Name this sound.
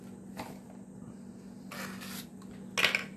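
plastic packaging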